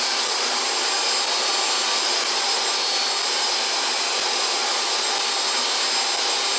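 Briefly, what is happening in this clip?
Ridgid table saw running steadily, its motor and blade giving a constant high whine, while an MDF disc is turned against the blade to trim it round.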